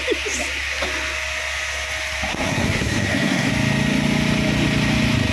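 Honda Vario scooter's single-cylinder four-stroke engine, freshly tuned up with a carbon cleaner sprayed into the intake, running about two seconds in. It rises a little in pitch, then drops back just before the end.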